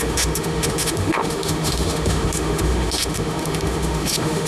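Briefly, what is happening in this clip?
Thin plywood parts of a small wooden case being handled and fitted together on a workbench: light taps, clicks and scrapes of wood on wood and on the bench.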